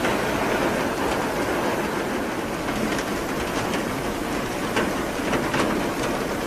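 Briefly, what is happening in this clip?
Heavy rain pouring steadily onto a road.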